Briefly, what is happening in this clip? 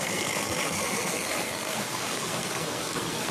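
OO gauge model trains running on sectional track: the steady whir of the locomotives' electric motors, with the wheels clicking over the rail joints.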